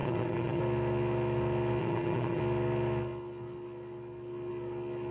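Steady electrical hum with a buzz of many even tones, dropping to a quieter level about two and a half seconds in.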